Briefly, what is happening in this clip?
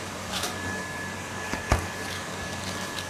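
Steady background machine hum.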